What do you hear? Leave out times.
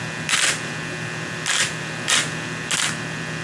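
Armstrong click-type micrometer torque wrench having its handle twisted by hand to dial in a new torque setting.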